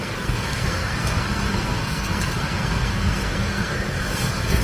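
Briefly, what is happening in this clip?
Steady low rumble of a car's engine and tyres heard from inside the cabin as it drives slowly.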